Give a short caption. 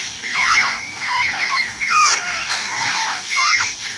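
Nestlings begging for food.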